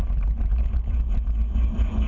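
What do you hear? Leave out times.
Mountain bike rolling along a dirt trail, heard through a handlebar-mounted GoPro: steady, loud low rumble from wind buffeting the camera and tyres on the packed dirt. Scattered sharp clicks and rattles come from the bike over bumps.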